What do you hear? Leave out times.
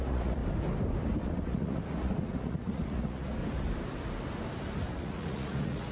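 Thunderstorm.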